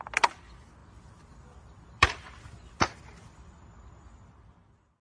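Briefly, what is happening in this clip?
A plastic bottle crackling briefly as it is twisted.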